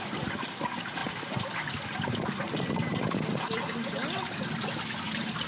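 Pond water lapping and splashing gently around a swimmer, with a cluster of small splashes a little over two seconds in.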